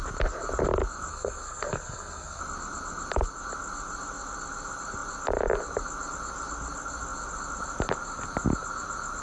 Soundscapes > Nature
Âm Thanh Đêm Sau Cơn Mưa - Night Sound After Rain
Night sound from bath room window after rain. Record use iPhone 7 Plus smart phone 2025.10.08 00:53
night, rain, environment, nature